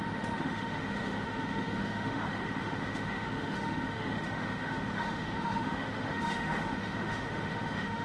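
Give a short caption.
John Deere 5055D diesel tractor running steadily, driving a John Deere 348 square baler. Several steady high whining tones sit over the engine's drone.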